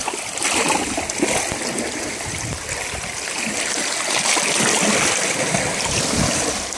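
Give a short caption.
Sea water washing over shoreline rocks, a steady rushing noise, with wind on the microphone and scattered small knocks.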